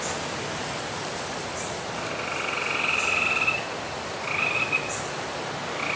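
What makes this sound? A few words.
frog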